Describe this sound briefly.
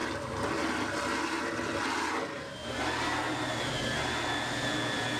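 Tap water running into a kitchen sink and down the drain while the garbage disposal runs with a steady low motor hum.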